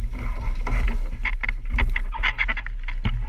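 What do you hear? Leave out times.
Wind buffeting the microphone of a camera mounted on a Musto Skiff sailing dinghy, over water rushing and splashing along the hull.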